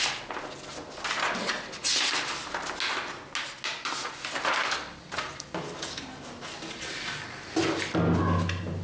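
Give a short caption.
Handling noise on a tabletop: paper booklet pages and plastic packaging rustling.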